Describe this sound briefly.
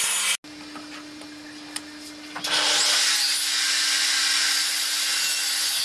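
Power tools cutting wood.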